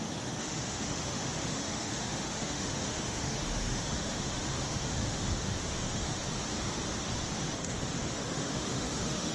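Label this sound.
stream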